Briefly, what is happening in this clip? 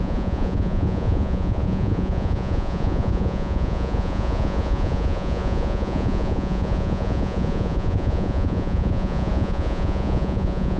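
Steady rush of wind buffeting the microphone of a camera on a moving car, with a low rumble underneath and no let-up.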